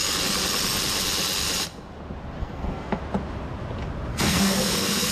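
Cordless power driver running in two steady spins of about two seconds each, a few seconds apart, backing out the fan shroud's bolts.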